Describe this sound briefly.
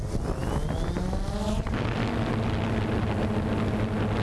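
Multirotor drone's electric motors and propellers, heard from its own on-board camera.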